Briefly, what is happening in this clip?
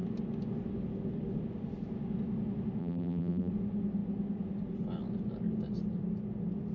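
Steady road and tyre noise inside a moving car's cabin, with a constant low hum.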